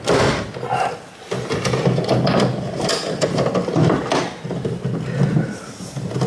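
Stiff insulated electrical wires being bent and pushed around inside a metal breaker panel: scraping and rustling against the enclosure, with several sharp clicks and knocks.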